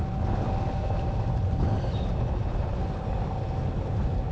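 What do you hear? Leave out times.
Steady low rumble of a vehicle in motion.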